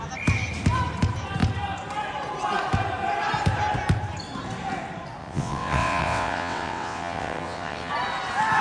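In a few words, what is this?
volleyball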